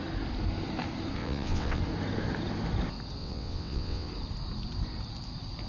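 Night insects trilling in one steady, thin high tone, over a low rumble and a few faint scattered clicks.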